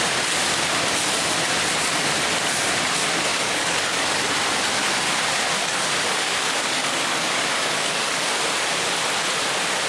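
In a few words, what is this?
hailstorm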